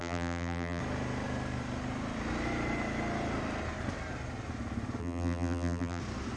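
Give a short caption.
ATV engine running while riding along a dirt trail.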